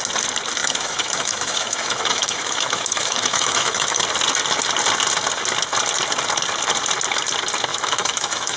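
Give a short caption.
Soft hail falling steadily onto roofs: a dense, even shower of many small ticks.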